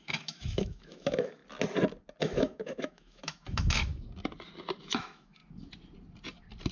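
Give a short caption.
Thin clear plastic pot handled and pressed in the hands: irregular crackling clicks and taps of flexing plastic, with dull handling knocks now and then.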